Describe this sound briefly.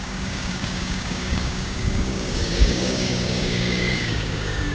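A motor vehicle passing by.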